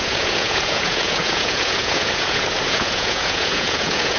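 Rain pattering steadily on the fabric roof of a pop-up ice-fishing shelter, heard from inside, with scattered sharper ticks of single drops.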